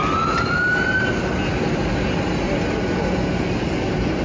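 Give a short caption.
Emergency-vehicle siren in a slow wail, its pitch rising and falling.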